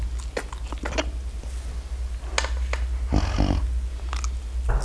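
Snow leopard licking and chewing at meat through wire mesh: a run of short wet clicks and smacks, with a short low sound about three and a half seconds in, over a steady low hum.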